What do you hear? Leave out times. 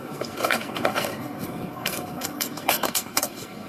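Scattered light clicks and knocks of a taillight assembly and tools being handled in the open hatch of a car as the taillight is refitted.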